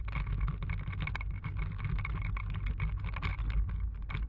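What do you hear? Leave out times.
A car driving, heard from inside the cabin: a steady low rumble of engine and tyre noise with an even road hiss and frequent small irregular crackles.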